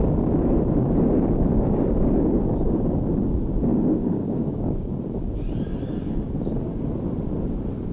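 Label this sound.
wind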